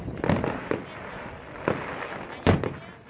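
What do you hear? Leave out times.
Fireworks display: aerial shells bursting in an uneven series of sharp bangs and crackles.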